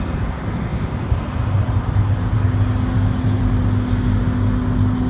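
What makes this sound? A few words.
combine harvester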